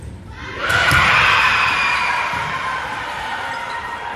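A volleyball thumps about a second in, and players and spectators break into cheering and shouting that swells quickly and then slowly dies down.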